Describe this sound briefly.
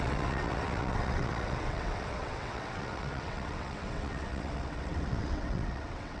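Heavy diesel truck running: a steady low rumble with a broad hiss that gradually eases off.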